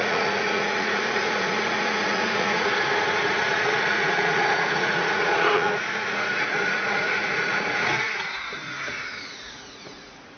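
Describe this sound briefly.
Immersion hand blender running steadily in a tall cup, emulsifying egg yolks and hot butter into béarnaise sauce.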